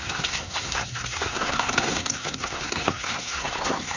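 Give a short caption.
Water trickling quietly from a garden hose into a plastic kiddie pool with some splashing.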